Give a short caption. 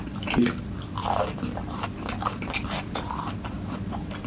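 Close-miked biting and chewing of a crisp fried vade.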